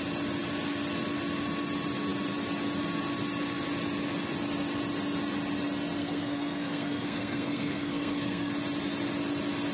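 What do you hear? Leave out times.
Steady machinery hum in a stone-working factory: an even noise with a constant low-pitched tone underneath, unchanging throughout.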